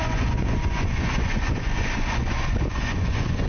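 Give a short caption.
Express train running at speed, heard from inside a passenger coach: a steady rumble and rattle of wheels on the rails.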